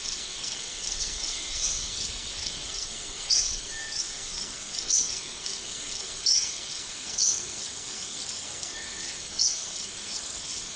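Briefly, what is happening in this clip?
Insects calling in a steady high drone.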